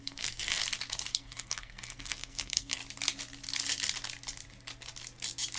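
A foil Panini Prizm trading-card pack being crinkled and torn open by hand: a faint crackling rustle that comes in bursts.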